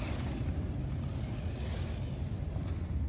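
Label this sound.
RC car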